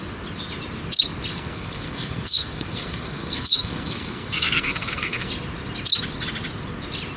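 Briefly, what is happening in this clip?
Fledgling Eurasian tree sparrow chirping.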